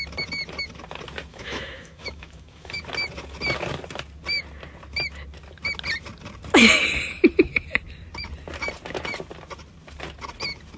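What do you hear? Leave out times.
Pet rat squeaking while being tickled: short high chirps in quick little runs, which are taken for the rat laughing.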